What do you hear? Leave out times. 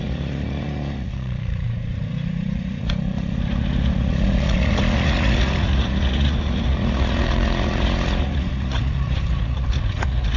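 Motorcycle engine heard from the rider's seat, its pitch rising over and over as it accelerates and easing off between.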